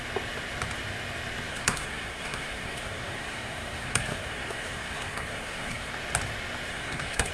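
A few faint, sharp taps of a pen stylus on a tablet screen as an equation is written, scattered over near-silent room tone, the loudest about one and a half seconds in.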